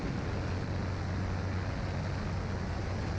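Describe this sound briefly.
Single-seat aerobatic airplane's engine and propeller droning in flight, a low steady hum that grows and fades, under loud wind rush on a camera mounted outside the aircraft.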